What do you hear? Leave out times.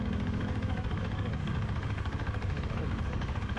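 Husqvarna Svartpilen 401's single-cylinder engine running steadily at low revs.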